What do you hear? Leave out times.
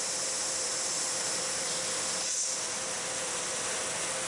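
Tanaka 6 kW laser cutting machine running over 1-inch mild steel plate.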